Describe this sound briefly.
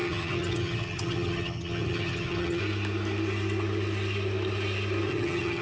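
Tormek sharpening machine running with a steady motor hum while a spindle roughing gouge, held in a jig, is rolled against its leather honing wheel with honing compound.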